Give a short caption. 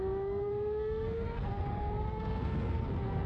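600cc road-racing motorcycle engine pulling hard, heard from an onboard camera.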